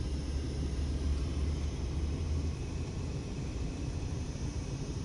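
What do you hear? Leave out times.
Steady low road and engine rumble inside the cabin of a moving Mercedes-Benz car.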